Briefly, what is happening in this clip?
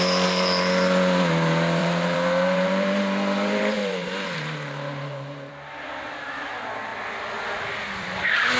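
Racing cars on a hillclimb, three in turn, each driven hard through a bend. The engines rev high, the pitch stepping up and down with gear changes, and tyres squeal briefly.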